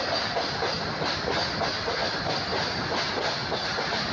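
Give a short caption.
Passenger train coaches rolling past at steady speed, with a continuous clickety-clack of wheels over the rail joints.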